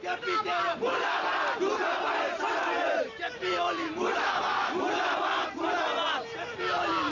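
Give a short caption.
Large crowd of men shouting protest slogans, many voices overlapping without a break.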